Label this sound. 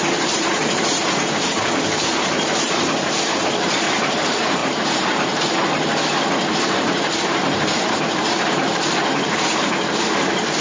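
printing press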